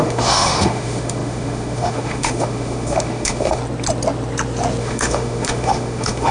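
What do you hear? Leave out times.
A man chewing a mouthful of raw beef shank close to the microphone.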